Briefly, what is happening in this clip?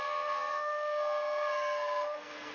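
CNC router spindle running at speed with a steady high whine as it cuts a wooden board.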